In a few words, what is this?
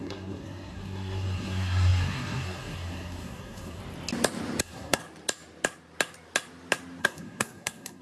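hammer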